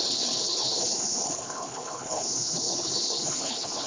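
150-grit cloth-backed abrasive held against a sycamore bowl spinning on a wood lathe: a steady sanding hiss that eases a little in the middle and builds again, over a faint steady hum from the lathe and dust extractor.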